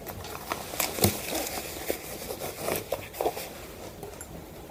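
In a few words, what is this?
fabric handling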